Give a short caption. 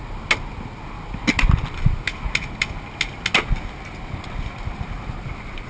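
Paintball markers firing.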